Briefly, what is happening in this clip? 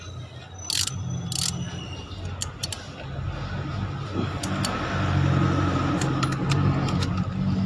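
Steel socket wrench and extension clinking and tapping against the engine while water pump bolts are tightened, some clinks ringing briefly.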